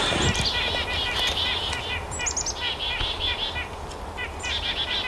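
Black-capped chickadees calling in quick runs of short, high notes, mobbing a roosting barred owl.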